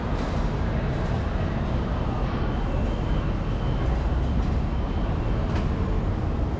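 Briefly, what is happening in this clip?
City street ambience: a steady low rumble of traffic, with people's voices in the background.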